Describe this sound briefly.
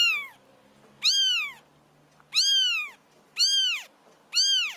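Newborn Persian kittens mewing.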